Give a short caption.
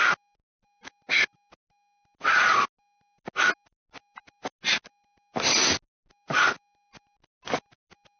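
A man doing burpees.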